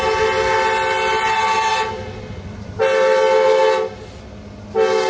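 Diesel locomotive air horn sounding a multi-note chord for a grade crossing. A long blast stops about two seconds in, a short blast follows a second later, and another long blast begins near the end. This is the standard long-long-short-long crossing signal.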